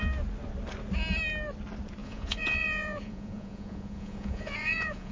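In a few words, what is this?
cat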